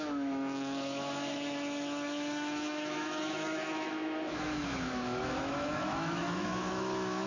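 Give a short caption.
BMW S54 3.2-litre straight-six of an E36 M3 hillclimb race car at full throttle, the engine note climbing through each gear and dropping sharply at each shift, several times over, as the car runs past.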